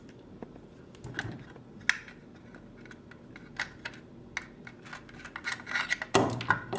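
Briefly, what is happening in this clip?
Small plastic smart-plug housing parts and a precision screwdriver being handled.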